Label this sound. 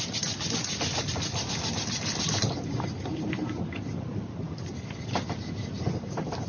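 sandpaper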